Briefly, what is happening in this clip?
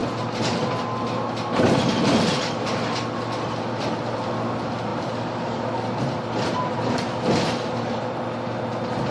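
Interior of a Solaris Urbino 18 III Hybrid articulated bus under way: a steady drivetrain hum made of several even tones over road noise. Short rattles and knocks from the body come through.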